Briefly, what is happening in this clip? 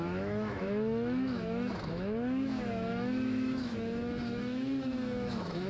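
Snowmobile engine revving up and down over and over as the sled is ridden hard through deep powder.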